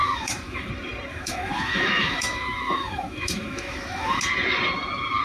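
Automatic car wash machinery heard from inside the car. A whine rises, holds and falls again about every three seconds, with a sharp click about once a second.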